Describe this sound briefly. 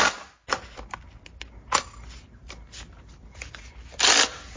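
Bosch UniversalHammer 18V cordless SDS-plus rotary hammer running with a chisel bit against the ground.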